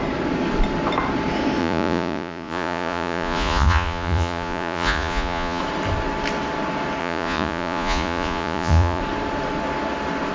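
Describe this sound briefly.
Hands tearing and tossing iceberg lettuce leaves in a stainless steel bowl, with scattered light clicks and knocks, over a steady hum.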